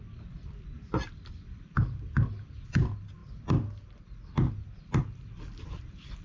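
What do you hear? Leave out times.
A cleaver chopping raw chicken on a round wooden chopping board. About eight sharp chops, unevenly spaced.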